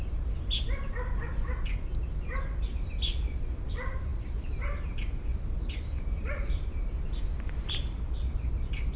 關渡自然公園, Taipei City - bird, dog